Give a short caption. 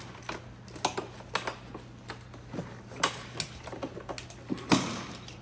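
Irregular clinks, knocks and rustling of firefighters' turnout gear, air-pack harnesses and buckles being handled against a plastic basket litter while a downed firefighter is packaged in it, over a steady low hum.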